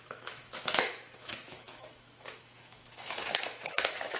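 Paper and plastic packaging being handled: scattered sharp crinkles, the loudest about a second in, turning into continuous crinkling and rustling from about three seconds in.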